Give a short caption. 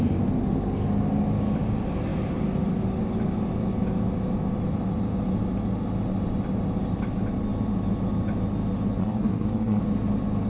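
Isuzu Erga non-step city bus (2TG-LV290Q3) under way: a steady diesel engine drone with running noise. The engine note drifts gently up and down, and there are a few faint clicks.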